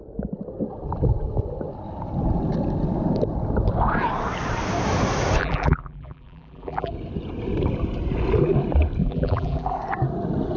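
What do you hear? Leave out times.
Swimming-pool water splashing and gurgling, heard from a camera bobbing at the waterline.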